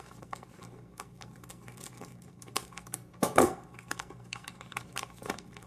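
Plastic cake wrapper crinkling and rustling as it is snipped open with scissors and pulled apart to take the cake out, with scattered small clicks and a louder rustle about three and a half seconds in.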